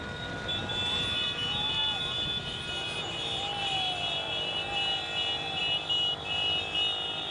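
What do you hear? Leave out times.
A pack of motorcycles running together, with voices and long, steady high-pitched tones over the engine noise.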